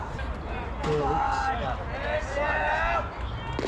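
Indistinct voices of spectators and players talking over a low background rumble, with one sharp knock near the end.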